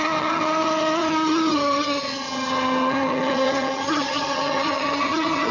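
Several racing RC boats running flat out across the water: a loud, steady, high-pitched drone of overlapping motors. It dips slightly in pitch and loudness partway through, then rises again.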